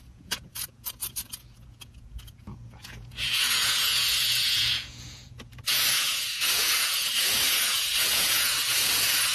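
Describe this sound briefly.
A power drill spinning out the control-unit bolts on a 6T45 automatic transmission.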